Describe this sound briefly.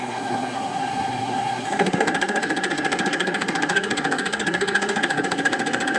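Milling machine running a boring head as a fly cutter, taking an interrupted cut into a steel drill-rod cam blank.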